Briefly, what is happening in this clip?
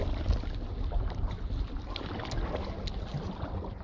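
Sea kayak being paddled: scattered paddle splashes and drips on the water, over a steady low rumble of wind on the microphone.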